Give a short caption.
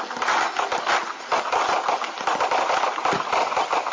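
Aerial fireworks bursting in quick succession, a dense, rapid crackling and popping from glittering crackle stars.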